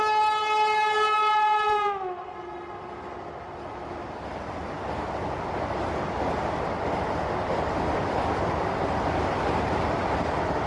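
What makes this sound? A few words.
train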